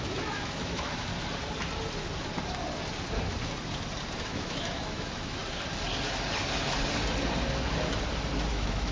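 Steady rain hiss, with a low rumble coming in about five and a half seconds in.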